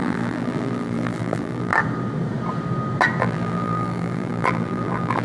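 A small metal can of cat food knocked against a hard tile floor three times: sharp clacks roughly a second and a half apart, the middle one with a small second tap just after it. A faint steady high hum runs underneath.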